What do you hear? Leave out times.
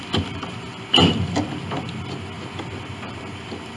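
Wooden parts of an 1886 Steinway upright piano being worked loose by hand: irregular wooden knocks, clunks and rubbing.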